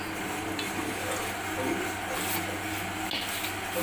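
Metal spoon in a ceramic bowl of yogurt-and-spice marinade: faint stirring and scraping, with one sharp clink a little after three seconds in.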